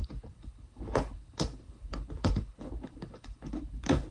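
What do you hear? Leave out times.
Irregular clicks, taps and knocks of hands working at plastic toy packaging while struggling to open it.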